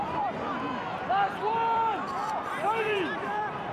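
A man's voice over steady stadium crowd noise.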